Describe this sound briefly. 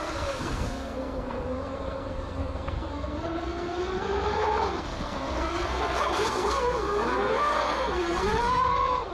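Radio-controlled model racing boat's motor running across open water.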